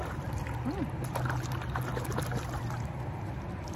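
Water dripping and lapping around a kayak, over a steady low hum.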